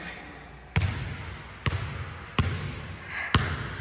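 Basketball being dribbled on a hardwood gym floor: four bounces a little under a second apart, the first about a second in, each with a short echo.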